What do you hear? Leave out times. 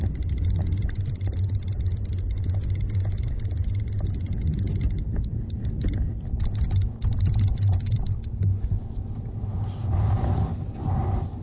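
Wind buffeting the microphone over open sea, with quick fine clicking from a conventional revolving-spool fishing reel being cranked to bring up a hooked fish.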